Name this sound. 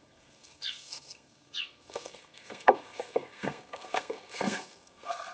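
pouring water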